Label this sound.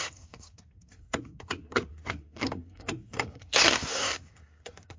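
impact wrench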